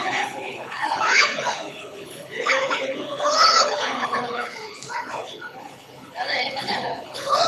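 Children's voices calling and talking in high, swooping tones, mixed with other people's chatter.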